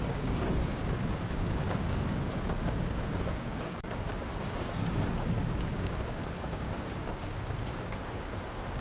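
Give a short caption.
Steady rain falling, with low rumbles swelling up now and then.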